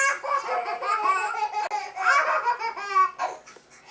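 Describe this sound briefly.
Two two-year-old toddlers laughing hysterically together, high-pitched, in repeated fits that break off briefly and start up again.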